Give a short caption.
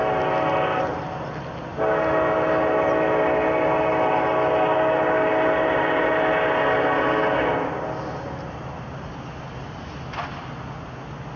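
Multi-chime air horn of an approaching Norfolk Southern freight locomotive: a couple of short blasts.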